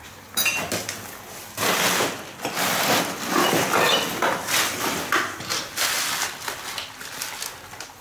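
Debris crunching, scraping and clattering underfoot as someone moves over rubble, in a run of irregular noisy bursts starting about half a second in.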